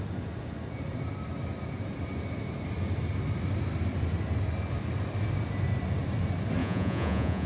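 Alstom Citadis tram running toward the listener on city tram tracks: a steady low rumble, mixed with road traffic, that grows slowly louder as it approaches, with a faint high whine through the middle.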